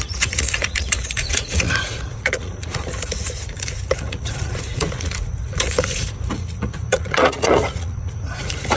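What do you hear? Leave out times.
Scattered small clicks and rattles of gloved hands working an electrical connector and its plastic clip loose in an engine bay.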